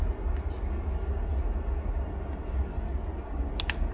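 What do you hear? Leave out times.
Scattered light clicks and taps from handling multimeter test probes and a small power-switch box, over a steady low background hum.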